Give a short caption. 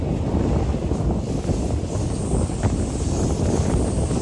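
A passenger train running along the track, heard from beside a carriage: the continuous noise of wheels on rails and rushing air, with rail clatter.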